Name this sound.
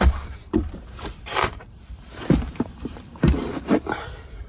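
footsteps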